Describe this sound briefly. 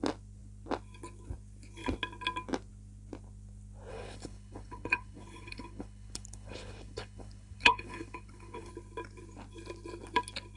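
Close-miked eating of soft white chunks soaked in milk.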